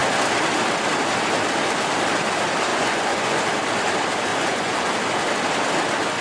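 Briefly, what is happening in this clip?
Heavy rain falling steadily, an even hiss without breaks or single strikes.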